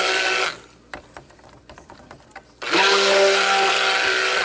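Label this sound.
stick blender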